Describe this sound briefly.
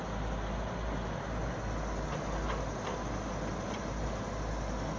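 Heavy diesel engines of logging machines, a 648E skidder and a Deere knuckleboom log loader, running loud and steady.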